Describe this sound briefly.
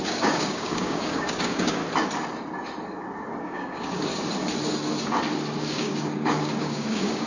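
Metal-spinning machine forming a large sheet-iron karahi pan: the belt-driven machine hums steadily as the steel roller presses and rides over the turning iron sheet, with frequent irregular metallic clicks and knocks.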